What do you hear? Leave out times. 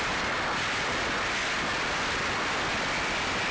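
Supercharged 572 cubic inch V8 of a ski boat running at speed, heard onboard as a constant loud roar so heavy it overloads the microphone into a hiss, mixed with wind and spray.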